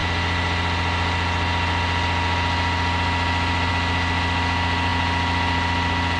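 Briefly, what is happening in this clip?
HIMARS launcher truck's diesel engine idling steadily.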